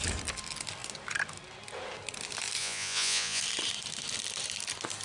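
SIGA Rissan tape and the SIGA Majrex membrane crinkling and crackling as the tape is pulled from the roll and pressed down over a membrane seam, with scattered short crackles. A dull thump right at the start.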